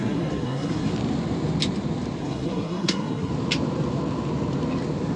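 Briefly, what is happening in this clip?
Steady, loud roar of a jet airliner's engines and rushing air heard inside the passenger cabin in flight, with a few faint short clicks.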